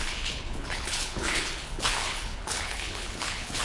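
Footsteps at a steady walking pace, each step a short scuff or swish, about one every two-thirds of a second.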